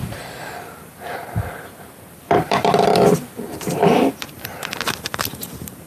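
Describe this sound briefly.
Scattered knocks and bumps in a small room.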